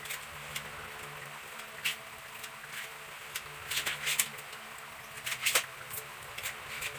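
Bananas being peeled with a kitchen knife: scattered small clicks and scrapes of the blade and the peel being stripped, with a few sharper taps about two, four and six seconds in.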